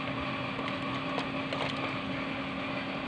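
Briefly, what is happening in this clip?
Plastic toy truck rolling and scraping across a concrete floor.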